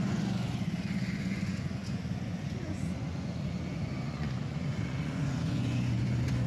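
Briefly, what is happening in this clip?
A group of motorcycles setting off one after another, engines idling in the background and rising in pitch as each bike accelerates away.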